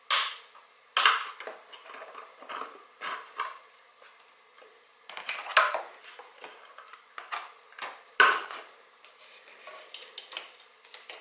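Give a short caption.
Irregular clicks, knocks and light rattles of hand work as parts and hoses are pulled off a KTM RC390 motorcycle during disassembly.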